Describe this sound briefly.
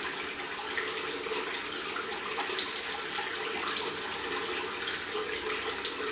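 Water from a mixer tap running in a steady stream into a ceramic washbasin and down the open drain: a constant rushing hiss that does not change.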